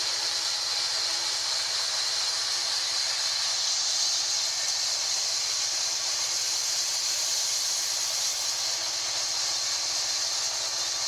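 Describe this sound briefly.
Sawmill band saw running and cutting through mahogany, a steady high hiss over the machine's hum.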